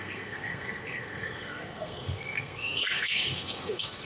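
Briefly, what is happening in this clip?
Outdoor woodland birdsong.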